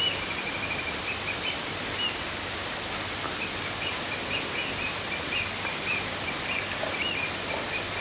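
Steady outdoor background hiss, with a running series of short, high chirps repeated through it.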